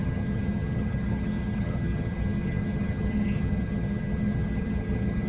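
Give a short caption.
Helicopter engine and rotor noise heard inside the cabin: a loud, steady drone with several constant whining tones over a low, gently pulsing rumble.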